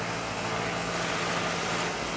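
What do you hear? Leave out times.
ZIL-131 six-wheel-drive army truck's V8 engine labouring at low revs as it crawls over rocks and through a creek on chained tyres, with repeated clanks and knocks.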